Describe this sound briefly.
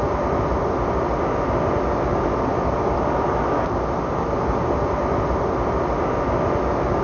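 Steady even drone with a faint hum through it, unchanging and without any rhythm or sudden sound.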